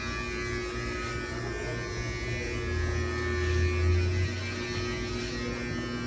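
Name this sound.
hair trimmer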